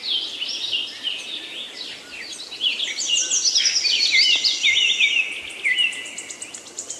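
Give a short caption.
Several songbirds chirping and trilling, with quick falling runs of notes and a buzzy high trill.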